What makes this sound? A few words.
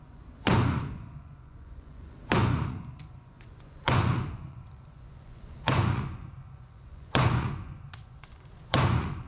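pistol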